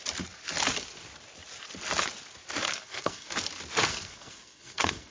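Brush and branches rustling and snapping as someone pushes quickly through dense shrubs, in a string of loud scraping surges with sharp cracks among them.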